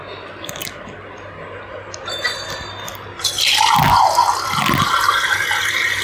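Water running and splashing for about three seconds, starting about halfway through and cutting off suddenly, with two dull knocks partway through: cold water for rinsing freshly strained paneer curds so the sourness is washed out.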